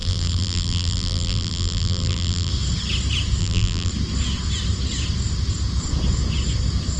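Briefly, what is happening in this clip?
Steady outdoor insect chorus, cricket-like, with a high, rapidly pulsing trill over a low background rumble; short faint chirps come and go throughout.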